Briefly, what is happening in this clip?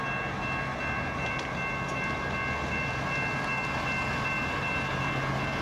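EMD GP9 diesel-electric locomotive's two-stroke V16 engine running as it slowly moves a loaded flatcar. Its wheels roll on the rails, and a steady high whine lasts throughout.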